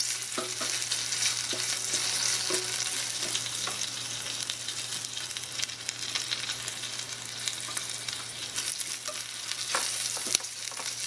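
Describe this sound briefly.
Shrimp frying in melted butter in a miniature stainless-steel frying pan.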